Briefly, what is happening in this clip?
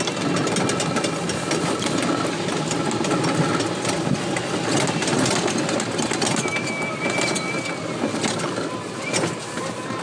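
Yamaha G29 golf cart driving over bumpy grass: the electric drive motor's whine rises as it gathers speed, with rattling and clicking from the body and windscreen throughout.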